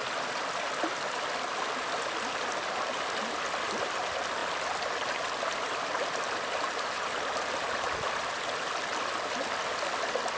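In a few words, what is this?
creek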